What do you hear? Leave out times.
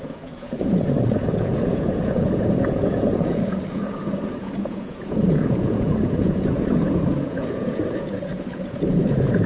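A scuba diver breathing underwater.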